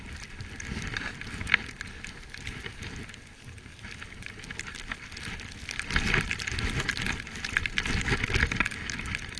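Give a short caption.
Skis hissing and swishing through deep powder snow during a descent.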